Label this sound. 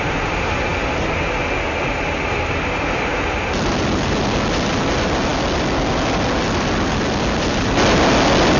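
jet engine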